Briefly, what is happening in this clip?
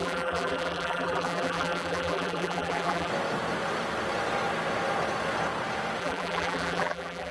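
Ford F-750 truck engine running steadily with the PTO engaged, powering the hydraulics of the Lift-All bucket boom as the boom is moved.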